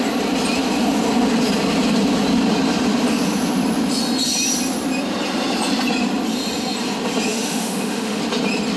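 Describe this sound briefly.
Double-stack intermodal freight cars rolling past at speed: a steady rumble of steel wheels on rail with light regular clicking.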